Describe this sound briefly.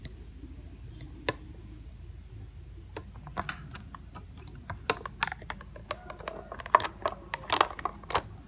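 Irregular clicks and taps of a plastic guitar pickguard and its wiring being handled and set back down onto a Stratocaster body.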